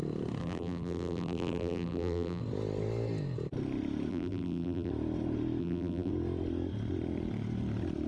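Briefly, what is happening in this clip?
Viar 150 SF R pitbike's engine running under the rider.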